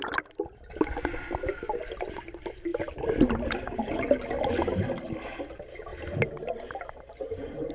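Swimming-pool water heard from a submerged camera: muffled gurgling and bubbling, churned by a dog paddling just overhead. A loud splash comes right at the start.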